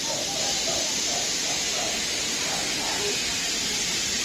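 A steady, even hiss with faint murmuring voices of people in the distance.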